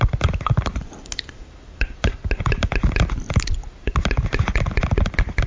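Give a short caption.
Dry ASMR mouth sounds close to the microphone.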